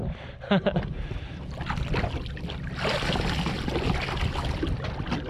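Seawater splashing and sloshing as hands are worked at the surface over the side of a small aluminium boat. The splashing gets louder and fuller about two and a half seconds in, over a steady low hum.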